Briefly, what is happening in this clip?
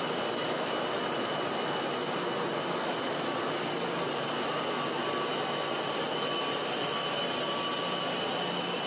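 GROB CNC machining centre running: a steady whirring hum with a constant high whine over it.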